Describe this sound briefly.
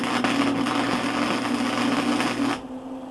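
Electric welder laying tack welds onto sheared-off bolt stubs.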